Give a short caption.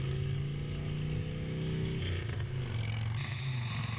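A 1976 Harley-Davidson Shovelhead's 1200 cc V-twin engine running as the custom motorcycle is ridden, its pitch rising and falling with the throttle.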